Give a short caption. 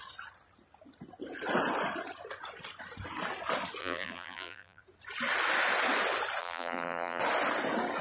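Sea surf washing against a rocky shore, surging in and falling back a few times.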